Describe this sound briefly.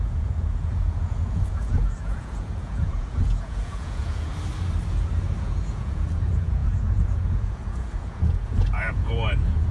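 Low, steady rumble of a car driving slowly, heard from inside the cabin, with a few short louder knocks.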